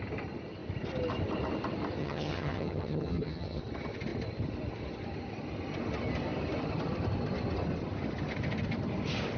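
A heritage train standing at the platform: a steady low mechanical rumble, with short hissing noises about one and a half to two and a half seconds in and again near the end.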